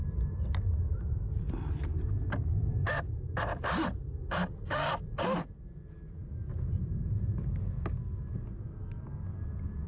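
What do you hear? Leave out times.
Knife cutting and scraping at fishing line wound round an RC boat's propeller, with clicks of the plastic hull being handled over a low wind rumble on the microphone.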